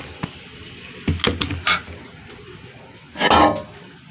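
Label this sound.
knocks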